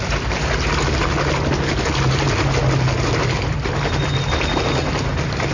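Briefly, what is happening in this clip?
A hand swishing and churning soapy water in a plastic basin, splashing and whipping up foam.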